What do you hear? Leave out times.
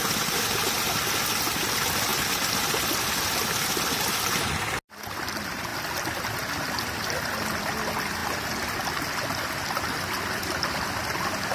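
Running water of a mountain stream, a steady rush.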